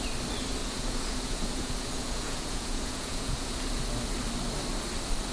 Soundscapes > Nature
A field recording in a forest in the early morning, crickets and birds can be heard, as well as a chainsaw or other machine far in the distance
crickets, field-recording, insects, morning, nature, night